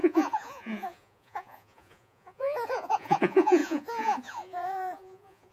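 Baby laughing in high, squealing bursts: a first bout, a short pause, then a second longer bout.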